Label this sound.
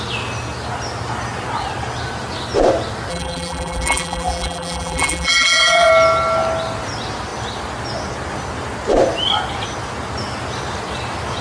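bell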